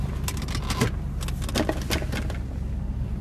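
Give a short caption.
2003 Ford Thunderbird's V8 idling with the air-conditioning blower running, a steady low hum heard from inside the cabin. A few light clicks and knocks are scattered through it.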